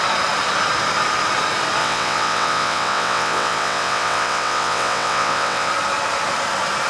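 Steady hum from a OO gauge model Peak diesel's DCC sound decoder playing its diesel engine sound, mixed with the rumble of the model train's wheels on the rails.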